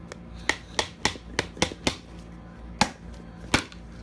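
Hard plastic clicking and knocking as a toy surprise egg is handled and pried open: about eight sharp, irregular clicks over three seconds.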